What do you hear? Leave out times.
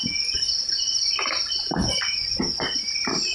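Night insects chirping, a continuous high trill with a quicker pulsed chirp beneath it, over scattered footsteps and rustling of people walking through undergrowth.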